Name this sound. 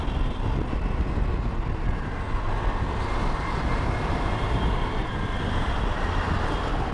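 road traffic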